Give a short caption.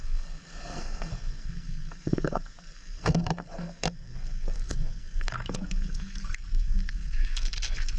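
Shallow seawater sloshing and gurgling, with many sharp knocks and clicks throughout.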